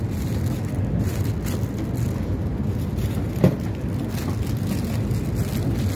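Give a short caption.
Rose bouquets in plastic sleeves being handled and packed into a cardboard box: light rustling.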